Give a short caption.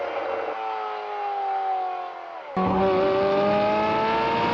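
Ferrari F430's 4.3-litre V8 through an aftermarket Fi Exhaust, accelerating hard. The pitch climbs and drops back several times. It is heard first from inside the car.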